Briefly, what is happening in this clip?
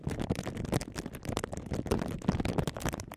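Clear plastic bag crinkled and scrunched between two hands right up against a microphone.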